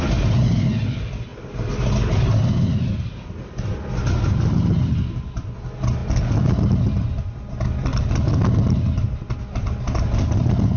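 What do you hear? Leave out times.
Supercharged 427 big-block V8 (Weiand blower with Holley carburetors) of a 1969 Corvette Stingray, running through chrome side-pipe exhausts.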